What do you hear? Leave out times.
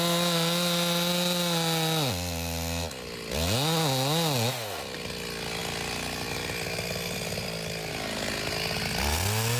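Two-stroke chainsaw cutting into a large tree trunk to fell it. The engine runs at full throttle, its pitch sagging and recovering as the chain bogs in the wood, and drops to lower revs a few times between cuts.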